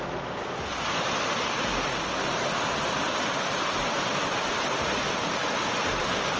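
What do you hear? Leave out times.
Shallow river rushing over rocks, a steady wash of water.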